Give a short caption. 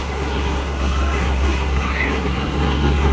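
Fairground ride ambience: a steady low machine hum, with a few faint short calls rising in pitch over it.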